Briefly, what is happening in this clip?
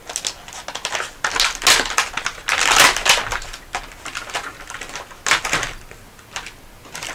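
Stiff clear plastic blister packaging being pried and pulled apart by hand: irregular crackles, clicks and snaps of the plastic.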